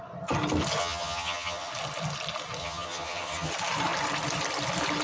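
Poha kachoris dropped into hot cooking oil, sizzling and crackling as they deep-fry. The sizzle starts suddenly about half a second in and cuts off abruptly just before the end.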